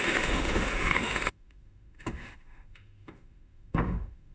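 Electric hand mixer running with its beaters in butter and sugar, a steady whirring churn that cuts off suddenly about one and a half seconds in. A few short knocks follow.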